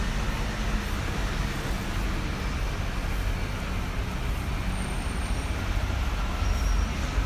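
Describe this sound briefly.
City street traffic.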